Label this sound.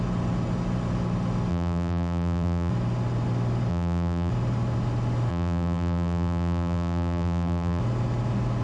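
aircraft engine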